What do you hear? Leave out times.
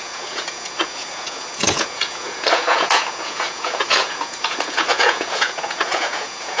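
Toy box packaging being handled and opened by hand: irregular rustles, taps and clicks, with a few sharper clicks scattered through.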